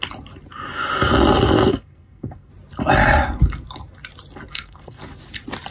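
A man slurping coffee from a cup, two long noisy slurps about a second and about two and a half seconds in, with faint chewing clicks after.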